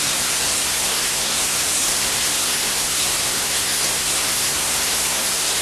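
Loud, steady static hiss like white noise, cutting in suddenly from silence.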